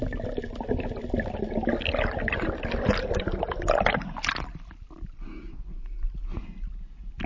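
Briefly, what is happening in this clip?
Water gurgling and sloshing around a freediver's camera, in two spells.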